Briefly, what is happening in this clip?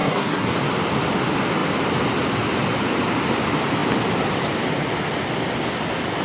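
A mountain stream in flood after heavy rain: muddy floodwater rushing over and around boulders, a steady, unbroken rushing noise.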